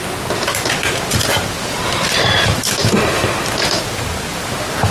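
Light taps, clicks and rustles of hands pressing foam-mounted paper die cuts onto a card and handling a plastic acetate sheet on a cutting mat, scattered irregularly and dying away near the end.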